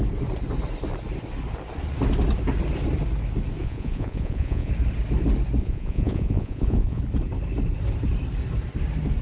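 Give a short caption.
Tow truck on the move, heard from inside the cab: a steady low engine and road rumble.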